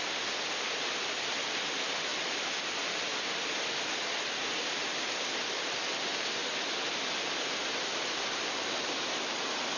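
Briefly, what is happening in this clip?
Rapids and waterfall water rushing over granite boulders in a steady, even roar, with a thin high note running through it.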